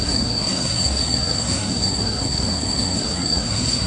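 Insects droning outdoors: one steady, unbroken high-pitched tone with a fainter higher one above it, over a low background rumble.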